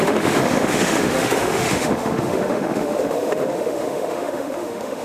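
Longboard's urethane wheels rolling over pavement: a steady rumble that grows gradually quieter toward the end.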